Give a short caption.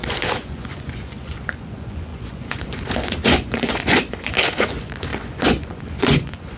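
Hands kneading, pressing and stretching a large mass of glossy slime, giving a stream of sharp, sticky clicks and crackles in irregular runs, with a couple of brief lulls.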